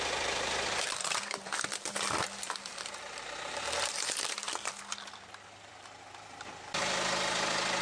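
Car tyre rolling over plastic toy robots, crushing them with many sharp cracks and snaps over a few seconds, over the car's running engine. Near the end a rubber chicken toy lets out one short squawk that rises and falls in pitch.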